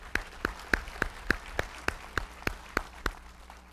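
A church congregation applauding, with one person's sharp, even hand claps standing out at about three a second. The claps stop a little over three seconds in and the applause dies away.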